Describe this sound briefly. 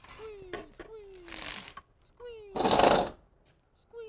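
A repeated squealing 'squee' call, a comic creature voice.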